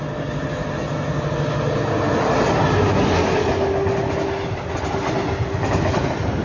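Locomotive-hauled freight train passing close by. It grows louder to a peak about halfway through, with wheels clattering over the rail joints as the wagons roll past, then cuts off suddenly at the end.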